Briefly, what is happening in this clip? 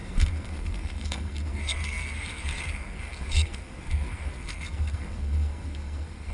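Gusty wind rumble on an action camera's microphone, with scattered knocks as the camera is moved about.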